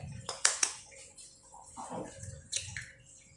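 A raw egg being cracked over a bowl: two sharp taps of the shell about half a second in, then more clicks and cracks as the shell is pulled apart.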